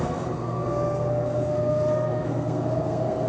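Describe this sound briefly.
2007 New Flyer DE40LF diesel-electric hybrid bus running, with a Cummins ISL diesel and an Allison EP40 hybrid drive. A steady low engine hum sits under an electric-drive whine that rises slowly in pitch.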